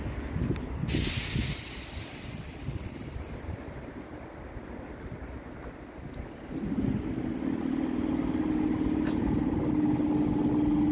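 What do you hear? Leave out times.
Standing LEW MXA suburban electric train.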